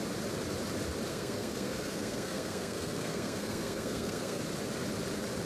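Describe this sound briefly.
River water flowing over a waterfall: a loud, steady, unbroken rush of water.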